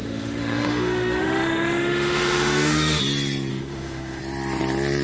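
Motorcycle engine running hard on a race track. Its pitch climbs for about two seconds, then drops sharply about three seconds in and carries on lower.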